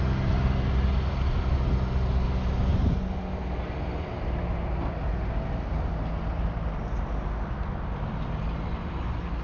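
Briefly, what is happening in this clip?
Fendt 942 Vario tractor's 9.0-litre six-cylinder diesel engine running steadily.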